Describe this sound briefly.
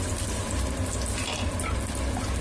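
Butter and cumin seeds sizzling steadily in a hot frying pan, with occasional small crackles, over a steady low hum.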